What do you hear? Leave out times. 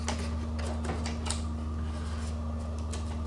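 Foam RC-plane wing panel and its servo extension wire being handled and slid onto the fuselage: scattered small clicks, scrapes and rustles of plastic and foam, over a steady low hum.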